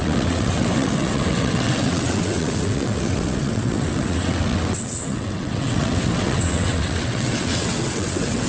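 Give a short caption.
Double-stack intermodal freight train's container well cars rolling past: a steady loud rumble of steel wheels on the rails with clickety-clack over the joints and a few brief high wheel squeals.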